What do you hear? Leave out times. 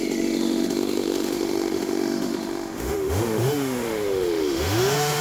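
Stihl chainsaw running steadily at low speed.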